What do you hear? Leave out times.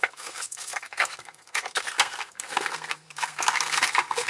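A toy blaster being unpacked: its cardboard box opened and the plastic bags around the blaster and darts crinkled and torn, with frequent small clicks and knocks as parts are handled on the table.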